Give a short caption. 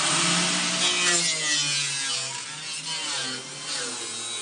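Angle grinder with a cutting disc cutting through a rusted sheet-metal floor pan. Its pitch dips and rises as the disc bites.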